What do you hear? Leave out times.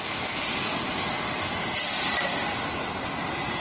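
Narrow-gauge steam tank locomotive 99 773 starting away with its train.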